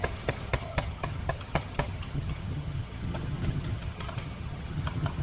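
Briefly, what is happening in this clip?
Paintball markers firing in rapid, irregular volleys.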